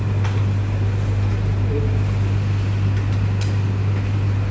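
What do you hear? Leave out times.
A steady low hum, with a few faint clicks and brief faint voices.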